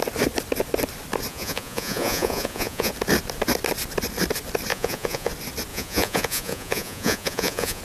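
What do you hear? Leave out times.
Pen scratching across paper in continuous handwriting strokes, with many small ticks and scrapes.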